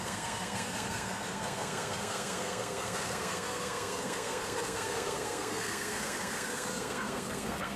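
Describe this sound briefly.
Clover Valley Lumber Co. 2-6-6-2T No. 4, an articulated Mallet tank steam locomotive, working hard with a mixed freight as it approaches and passes.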